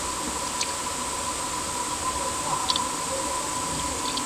Lithuania Dubingiai, on the bridge
recorded with contact microphone on the one of the oldest lithuanian wooden bridge.
7 August 2011, ~20:00